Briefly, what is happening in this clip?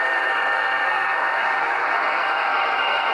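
Model locomotive sound decoder playing a diesel engine sound through its small loudspeaker.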